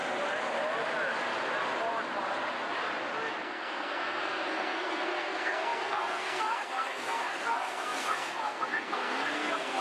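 A pack of dirt-track modified race cars running laps, their V8 engines rising and falling in pitch as they go through the turns.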